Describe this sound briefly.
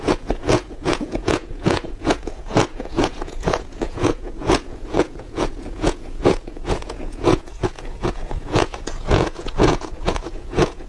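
Shaved ice coated in matcha and milk powder crunching as it is bitten and chewed, a dense run of crisp crunches close to a clip-on microphone.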